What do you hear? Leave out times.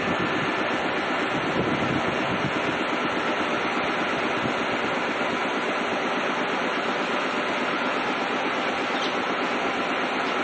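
Steady hum and hiss of a stationary Choshi Electric Railway 2000-series electric train's onboard equipment running at the platform.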